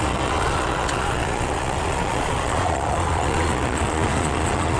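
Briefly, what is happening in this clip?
Kubota DC-105X rice combine harvester running while it harvests: a dense, steady diesel-engine and threshing-machinery drone.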